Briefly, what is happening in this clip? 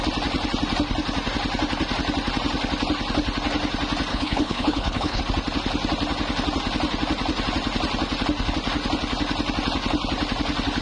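Engine-driven mobile circular sawmill running steadily under load, its circular blade ripping old coconut-wood planks into boards.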